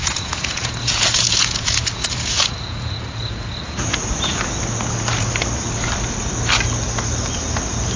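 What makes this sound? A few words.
rustling, insects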